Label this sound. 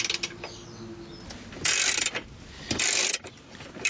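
ratchet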